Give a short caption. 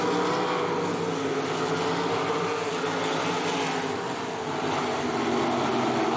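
Several 305 sprint cars racing on a dirt oval, their small-block V8 engines running together, the pitch wavering up and down as the cars work through the turns.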